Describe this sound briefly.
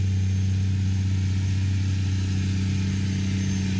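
Big Bud four-wheel-drive tractor's big diesel engine running steadily under load while pulling a moldboard plow, a deep even drone.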